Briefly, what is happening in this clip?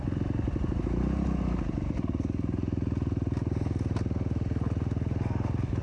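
Honda CRF250RX dirt bike's 250 cc single-cylinder four-stroke engine revving up and down on a trail ride, with clatter from the bike.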